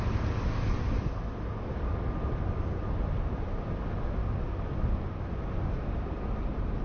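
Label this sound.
bus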